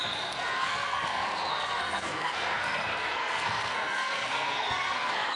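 Busy multi-court volleyball hall: balls hitting hands and the floor, athletic shoes squeaking on the hardwood, and players' and spectators' voices, all ringing in a large echoing room.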